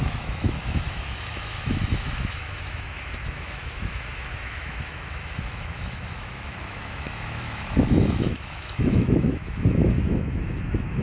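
A small motorcycle riding across a grass field, its engine heard from a distance, under wind buffeting the microphone. The low gusts come strongest a little past the middle.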